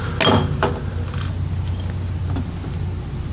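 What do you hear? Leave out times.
Scattered small clicks and taps of a hand screwdriver and tiny screws as the motherboard and hinge screws come out of an opened laptop chassis.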